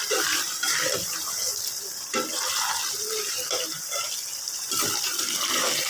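Potato and radish-pod curry sizzling and bubbling in a metal pan as its remaining water cooks off, with a metal spoon stirring and scraping through it and knocking against the pan three times.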